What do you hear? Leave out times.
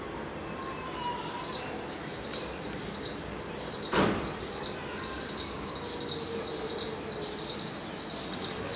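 Young gulls calling.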